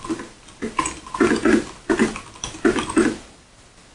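Typing on a computer keyboard: quiet keystroke clicks in short, irregular bursts, stopping about half a second before the end.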